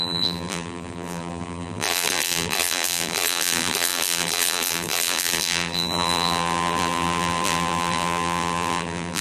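Shot timer's short high start beep, then after about two seconds a rapid run of sharp cracks, about two a second for some three seconds, as two shooters fire airsoft pistols at plate targets. A second short high beep sounds about six seconds in, ending the six-second string, followed by a steady lower tone for about three seconds.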